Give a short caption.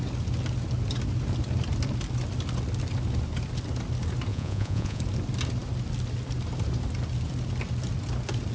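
A steady, low, rumbling ambience noise with sparse, irregular crackling ticks scattered through it, a sleep-ambience bed of the rain or fire kind.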